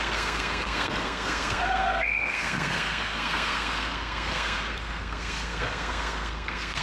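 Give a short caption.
Hockey game play: steady rink noise of skates and sticks.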